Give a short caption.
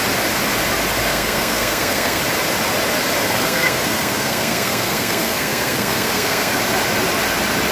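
A waterfall and its rocky stream rushing and cascading over boulders close by, a steady, even rush of water.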